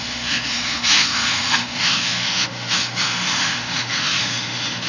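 A paintbrush scrubbing paint around a divided foam tray: irregular scratchy rubbing strokes, the loudest about a second in.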